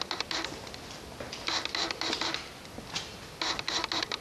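Slow footsteps scuffing and crunching on a gritty concrete floor: three bursts of sharp clicks, about one every two seconds, with a small hard-walled room echo.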